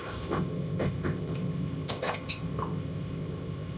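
A desktop PC switched on and shutting straight off again: a few faint clicks over a steady low hum. This is the on-off power cycling that the owner takes for a motherboard fault.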